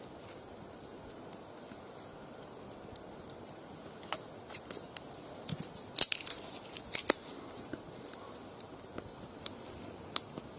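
Thin dry kindling sticks being split along the grain and handled: scattered small woody clicks, with a cluster of louder sharp cracks about five and a half to seven seconds in.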